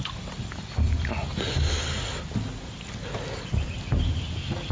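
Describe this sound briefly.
A person eating fried bird close to the microphone: irregular chewing, crunching and small mouth clicks.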